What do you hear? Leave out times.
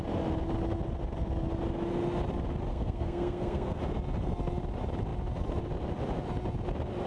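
Honda sport bike engine running at a steady cruising pitch under heavy wind roar on the microphone.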